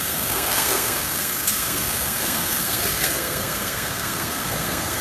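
High-pressure water jet from a pressure-washer lance hissing steadily as it sprays a motorcycle, with a few brief surges in the spray.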